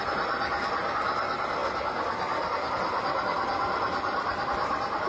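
Tinplate model trains running: a steady rattle and whine of toy-train wheels and motors on metal track, with a held tone coming in near the end.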